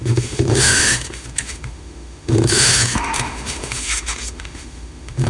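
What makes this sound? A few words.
tape runner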